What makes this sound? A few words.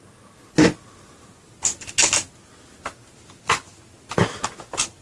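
plastic parts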